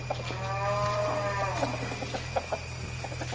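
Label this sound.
rooster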